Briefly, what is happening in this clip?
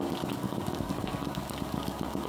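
Trangia mess tin cooking rice over a burning Esbit solid-fuel tablet.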